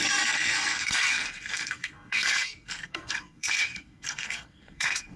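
Raw crabs being handled on a steel scale pan and tipped into a steel bowl, their shells and the metal clattering: a dense scraping clatter for about two seconds, then a string of separate knocks and clinks.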